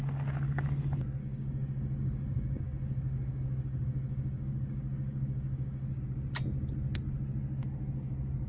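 Steady low mechanical hum with a rumble, like an engine or machine running nearby. Near the start there is a brief noisy clatter, and about six and a half seconds in there are two sharp ticks about half a second apart.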